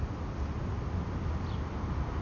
El Prat de Llobregat, Espagne - Llobregat - Barcelone - Espagne - Entre la plage et la piste de décollage.
Llobregat - Barcelone - Espagne
Entre la plage et la piste de décollage.
Ambiance.
ZOOM F3 + AKG C451B